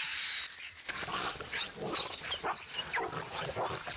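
Hunting dogs squabbling and tearing at a freshly killed wild boar's carcass as they feed, with irregular, gruff animal noises throughout.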